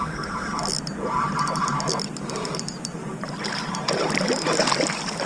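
Hooked speckled trout thrashing at the surface as it is reeled to the kayak: a quick run of splashes about two-thirds of the way in, the loudest part, after a quieter stretch of water lapping.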